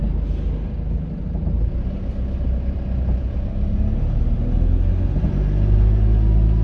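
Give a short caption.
Dennis Dart SLF single-deck bus engine heard from inside the rear of the saloon, running under way.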